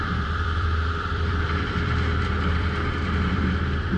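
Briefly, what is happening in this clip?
Bobcat S205 Turbo skid steer loader's turbo diesel engine running steadily.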